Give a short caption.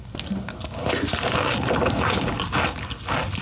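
Close-miked eating sounds of king crab: chewing and crunching, with many sharp clicks and cracks throughout.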